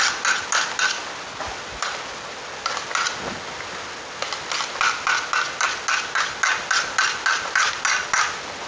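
A metal spoon clinking against a cooking pot while rice is stirred, in quick ringing strikes about three to four a second. There is a short run at the start, a pause, then a longer steady run from about four and a half seconds in.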